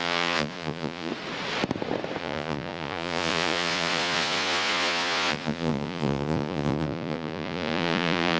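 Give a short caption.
Pirotecnia Vulcano aerial fireworks display: shells bursting with dense crackling and many sharp bangs in quick succession.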